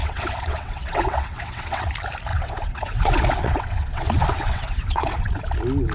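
Bare feet wading through shallow muddy water, with irregular sloshing and splashing steps.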